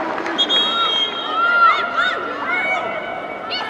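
High-pitched shouts and calls from players on the pitch, carrying over a steady hiss of open-air stadium ambience, with no commentary over them.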